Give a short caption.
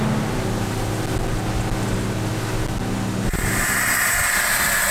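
Twin Yamaha 250 outboard motors running at speed, with wind buffeting and rushing water.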